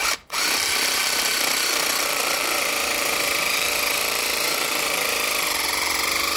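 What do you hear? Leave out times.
Cordless mini reciprocating saw cutting into a conifer trunk.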